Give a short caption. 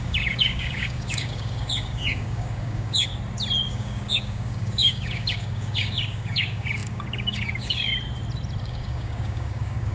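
Purple martins chirping and chattering, many short calls and down-slurred notes in quick succession, over a steady low hum.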